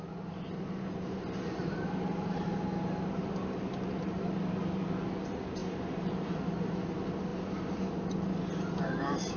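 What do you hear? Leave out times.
Steady low hum of supermarket ambience, refrigerated produce cases and ventilation.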